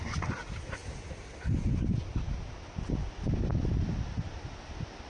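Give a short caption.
Two dogs play-fighting.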